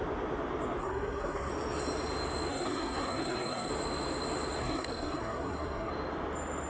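Rear Class 43 power car of an InterCity 125 High Speed Train, its diesel engine running as the train pulls away, over a steady rumble of wheels on rail. A thin, high-pitched squeal is held through most of it.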